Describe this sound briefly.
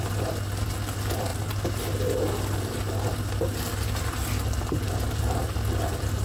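Thick peanut-butter satay sauce bubbling in a wok on medium heat, with soft irregular plops as it reduces, over a steady low hum. A wooden spatula stirs it now and then.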